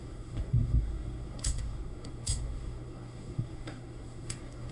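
A handful of light clicks and taps, with a soft thud near the start, from hands handling test gear on a workbench; the sharpest click comes about two and a half seconds in.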